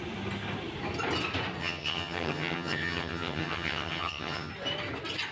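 Steel crawler tracks of a LiuGong 915E excavator clanking and squealing as it drives down off a flatbed truck onto the pavement, over the steady hum of its diesel engine.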